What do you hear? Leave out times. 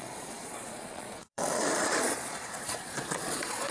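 Skateboard wheels rolling on concrete, with repeated sharp clacks of the board popping and landing.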